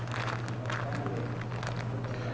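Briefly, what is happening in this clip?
Crinkling and rustling of fly-tying materials handled by hand as a marabou feather is picked out for a tail: many small crackles in quick succession. A steady low hum sits under it.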